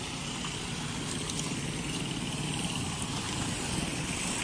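Several small motorcycles and scooters riding past close by, their engines running steadily.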